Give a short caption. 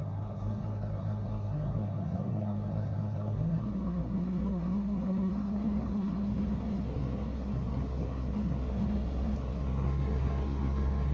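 Sharmax 4 hp petrol outboard motor running under way, driving an inflatable boat.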